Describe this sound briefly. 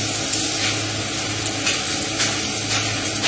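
Chicken hash sizzling lightly in a frying pan on a gas range, over a steady low hum.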